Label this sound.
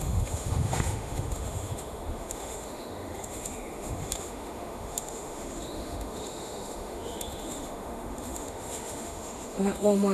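outdoor ambience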